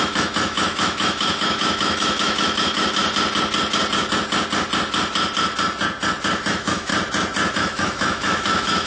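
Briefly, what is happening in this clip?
A mechanical power hammer pounds red-hot blade steel with rapid, evenly spaced blows.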